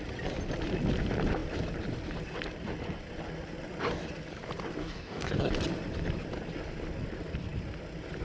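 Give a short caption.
Mountain bike riding downhill on a dry, rutted dirt singletrack: a steady rush of wind and tyre noise, broken by frequent sharp knocks and rattles from the bike as it goes over rocks and bumps.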